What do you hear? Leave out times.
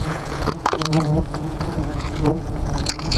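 A honeybee colony buzzing loudly and steadily close by as it is disturbed and bagged. Short knocks and rustles of handling come through the buzz.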